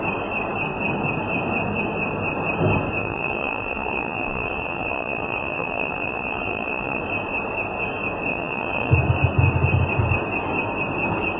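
A steady high-pitched tone over background hiss, with a short low hum about nine seconds in.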